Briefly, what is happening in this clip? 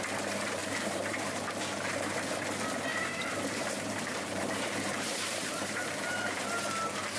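Drum-type chicken plucking machine running: its motor hums steadily under a continuous rushing, splashing wash as the wet carcasses tumble against the spinning rubber plucking fingers.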